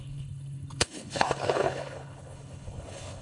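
A single shotgun shot at a clay skeet target, a sharp crack about a second in.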